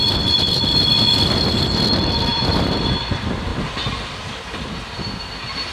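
T44 diesel-electric shunting locomotive and a flat wagon rolling slowly through curved yard track, the wheels squealing in a steady high two-tone whine for about the first half, fainter again near the end, over the low rumble of the locomotive's diesel engine.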